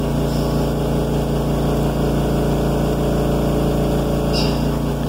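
Steady electrical hum with a stack of overtones, unchanging throughout, with a few faint light sounds near the start and about four and a half seconds in.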